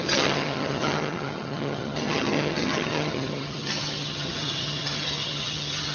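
Metal workshop noise: a steady machine hum, with several sharp metal clinks and knocks as steel parts are handled and set down on a steel welding table.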